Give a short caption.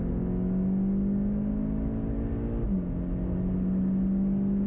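Onboard sound of a VW Golf 7.5 GTI TCR's turbocharged 2.0-litre four-cylinder engine, heard inside the cabin.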